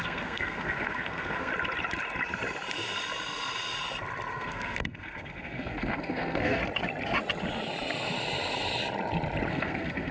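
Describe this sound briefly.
Scuba diver breathing through a regulator underwater.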